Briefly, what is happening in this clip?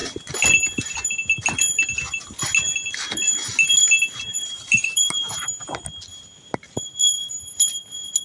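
A small bell jingling irregularly with each step, among crunching footsteps on the trail.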